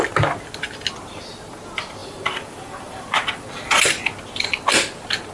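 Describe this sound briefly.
Stiff epoxy board panels around a battery's cell pack being cut free at taped corners and folded back by hand: scattered sharp clicks and taps with short rustles.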